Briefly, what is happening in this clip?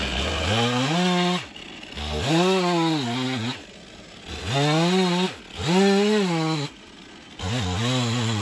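Gasoline chainsaw cutting through a waterlogged dock log. It is throttled up in about a dozen bursts, each rising and falling in pitch, with dips back toward idle between them.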